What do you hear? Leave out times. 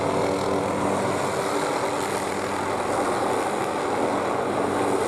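Hughes 500E (MD369E) helicopter hovering close by: the steady drone of its turboshaft engine and five-bladed main rotor.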